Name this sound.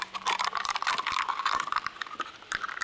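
pouring water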